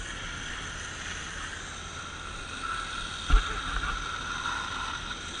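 Fire engine tanker running and pumping water to a hose line: a steady mechanical running noise with a constant whine. A single short, loud thump about three and a half seconds in.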